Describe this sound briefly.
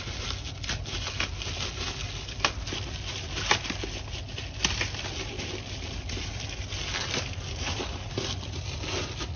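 Plastic bubble-wrap parts bag crinkling and rustling as it is handled and opened, with irregular sharp crackles.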